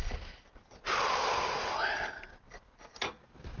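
A man's long, exasperated sigh, a breathy out-breath that fades away, from frustration at a dropped C-clip. A single sharp click follows near the end.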